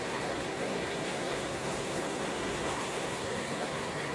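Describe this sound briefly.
Empty coal hopper cars of a freight train rolling past: a steady, loud din of steel wheels on rail with clickety-clack and a faint high wheel squeal.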